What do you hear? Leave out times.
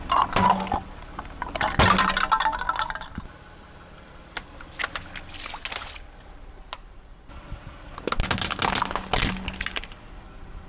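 A car tyre rolling over and crushing plastic toys and water beads on asphalt: about six separate bouts of cracking, crunching and snapping plastic, with quieter crackle between them.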